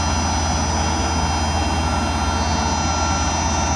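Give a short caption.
Electric actuator motor of a 1995 Mercedes S320 non-ASR throttle body, energized on the bench, buzzing faintly and steadily. The buzzing comes from the unit running with its clutch coil failed open circuit, a fault the repairer calls common on these throttle bodies.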